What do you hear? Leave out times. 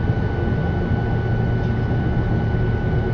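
MAN NL353-15 Lion's City city bus underway, heard inside the passenger cabin: its MAN D2066LUH straight-six diesel and Voith automatic gearbox running with a steady drone and a steady high whine.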